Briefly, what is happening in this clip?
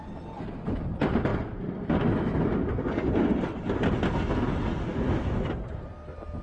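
Plow truck driving.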